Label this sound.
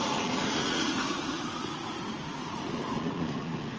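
thunder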